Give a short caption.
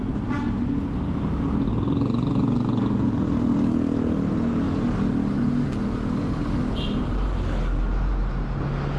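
Motorcycle engine running while the bike rides along, with wind rushing over the microphone.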